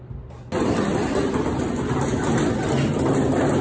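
Plastic casters of a folding platform hand truck rolling across a hard floor: a steady rumble that starts suddenly about a second in.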